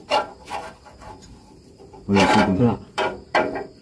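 Metal hand tools clicking and scraping against a stopped tractor engine's pulley and fittings, a few separate knocks, with a man's voice calling out briefly a little over two seconds in.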